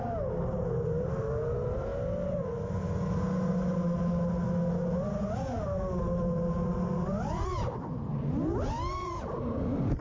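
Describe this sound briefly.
FPV quadcopter's motors and propellers whining from its onboard camera, the pitch rising and falling with the throttle.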